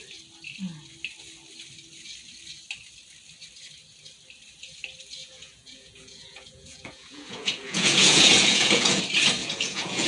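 A rushing, rustling noise starts about eight seconds in and lasts a couple of seconds, the loudest sound here. Before it there are only faint light clicks and rustles.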